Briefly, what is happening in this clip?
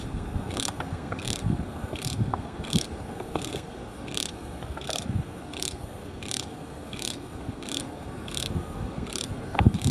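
Auscala flamea cicada calling.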